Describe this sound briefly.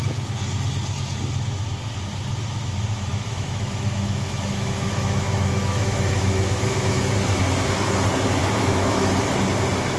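A pair of GE AC44i diesel-electric locomotives hauling a loaded iron-ore train out of a tunnel.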